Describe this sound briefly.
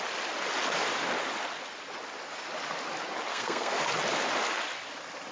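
Wire hand whisk stirring a thick, creamy ice cream mixture in a glass bowl.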